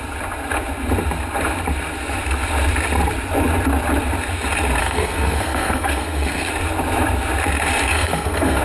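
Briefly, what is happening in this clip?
Strong wind buffeting the microphone, with water rushing along the hull of a Nacra 5.8na catamaran sailing fast under spinnaker.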